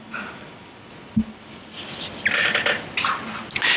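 A quiet pause with a few faint, sharp clicks and one soft low thump about one and a half seconds in.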